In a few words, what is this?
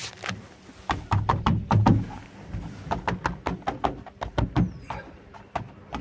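metal floor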